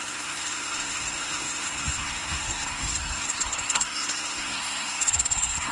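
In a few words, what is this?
drill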